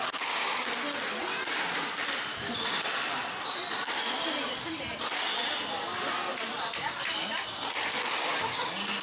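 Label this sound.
squash ball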